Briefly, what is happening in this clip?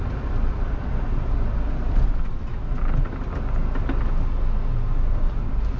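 Cabin sound of a Mahindra Thar's turbo-diesel engine running under load as the 4x4 crawls over rough off-road ground: a steady low rumble.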